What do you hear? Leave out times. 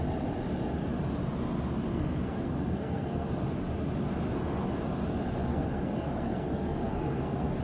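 Steady road and engine noise heard inside a moving car, with tyres on a wet road.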